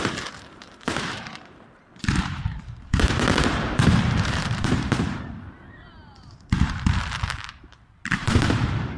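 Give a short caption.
Aerial fireworks display.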